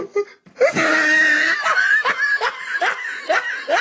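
A boy laughing hard: a loud shrieking laugh about a second in, then a run of short rising laughs, about three a second.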